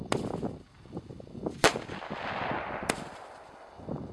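A rushing noise dying away within the first second, then a series of sharp bangs with echoing tails: four clear ones a little over a second apart, the last the loudest.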